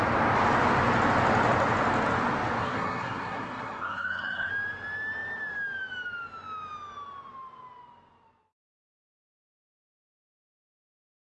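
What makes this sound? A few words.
traffic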